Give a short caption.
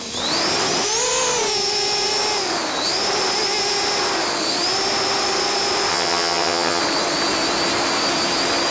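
FPV racing quadcopter's brushless motors and propellers whining, heard from the camera on board, the pitch rising and falling with the throttle.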